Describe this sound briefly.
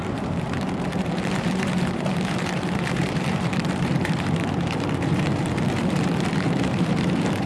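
Steady rain falling, with many small drops ticking on an umbrella overhead, over a low steady hum.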